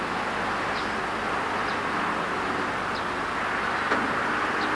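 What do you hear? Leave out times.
Distant SJ T44 diesel locomotive running steadily as it approaches along the yard track.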